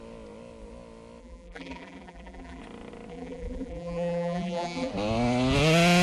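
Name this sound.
motorcycle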